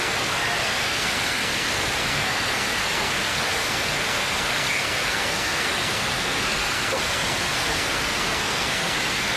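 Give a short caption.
Steady loud rush of water pumped up the FlowRider wave simulator's surface.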